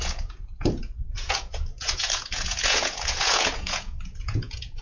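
Baseball card pack wrappers crinkling and tearing as Topps Stadium Club packs are opened and handled, in irregular rustles with no steady rhythm.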